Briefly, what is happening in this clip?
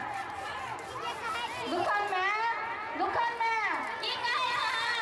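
Men's voices delivering Maithili stage dialogue into handheld microphones, the words running on without a break.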